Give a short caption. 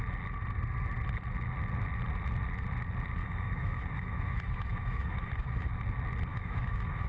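Steady wind rush and low road rumble on a bike-mounted action camera riding at speed.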